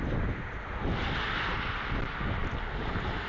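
Wind buffeting the microphone of a body-worn camera, a heavy steady rumble. From about half a second in, tyre hiss from traffic on the wet road swells up beneath it.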